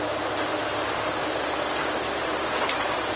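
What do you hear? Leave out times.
Liebherr 944 demolition excavator working: its diesel engine and hydraulics running steadily, with a whine that rises in and out as the boom works, and a few brief cracks of breaking masonry and debris.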